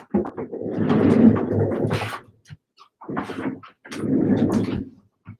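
Rustling and handling noise from a person getting up and rummaging for an object, in two spells of a second or two each.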